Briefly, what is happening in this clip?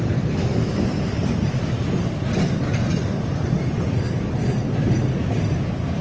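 Loaded freight wagons of a log train rolling past on curving track, with a steady rumble and rattle of wheels on rail.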